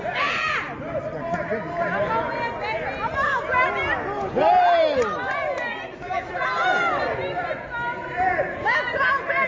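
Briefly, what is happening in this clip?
Ringside crowd chatter: many voices talking and calling out at once, none clearly singled out.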